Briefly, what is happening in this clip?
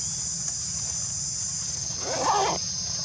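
Steady, high-pitched insect chorus shrilling without a break over a low background hum.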